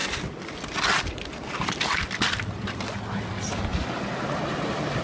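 A few sharp noises close to the microphone in the first half, then a steady wash of noise as a distant Toyota 4Runner drives into shallow river water.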